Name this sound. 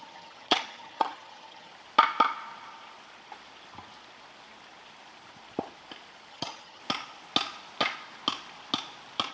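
hand saw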